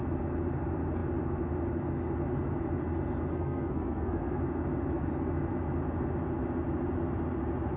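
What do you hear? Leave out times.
Boeing 737-800 cabin noise in flight, heard from a window seat beside the CFM56-7B turbofan engine: a steady, loud mix of engine hum and airflow rush. Several low steady tones and a faint high whine run through it without change.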